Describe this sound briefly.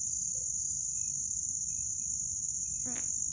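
Crickets chirring in a steady, high-pitched continuous chorus, over a low rumble and a few faint clicks.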